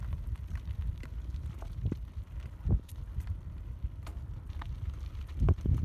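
Wind rumbling on the microphone over a mountain bike rolling on a gravel path, with scattered crunches and pops from the stones under its tyres. The rumble gusts louder about five and a half seconds in.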